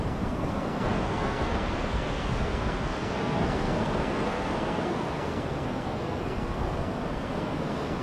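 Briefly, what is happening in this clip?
Fast river rushing through whitewater rapids around boulders, a steady wash of water noise.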